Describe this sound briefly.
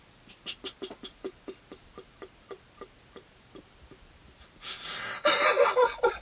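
A man crying.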